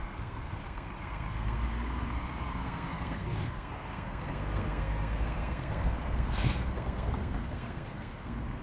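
Scania tipper truck's diesel engine and tyres going past close by and pulling away, the low rumble swelling to its loudest as the truck passes. A brief hiss of air comes about six and a half seconds in.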